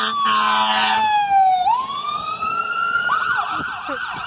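Fire engine's air horn blaring, cut by a brief break, for the first second and a half. Its siren winds down and back up in a long wail, then switches to rapid up-and-down yelps in the last second or so.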